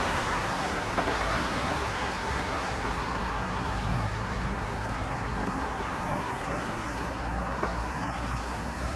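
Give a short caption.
Road traffic: cars driving past.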